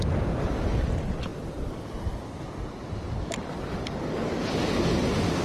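Small surf waves breaking and washing around close by, with wind buffeting the microphone; a wave surges up louder near the end. A few faint light ticks sound over the wash.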